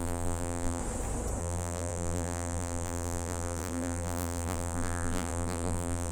Yoyogikamizonochō, Shibuya-ku, Tōkyō-to, Япония - Meiji Shrine Gyoen
The road to the temple
Tōkyō-to, Japan, 28 July 2016